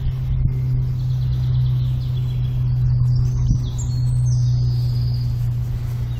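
Birds chirping and calling in woodland over a steady low hum and rumble of outdoor background noise.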